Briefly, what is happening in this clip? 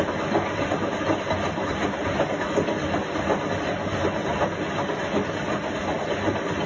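Indesit front-loading washing machine running a wash, its drum turning with water and laundry in it. A steady churning with many small, irregular knocks.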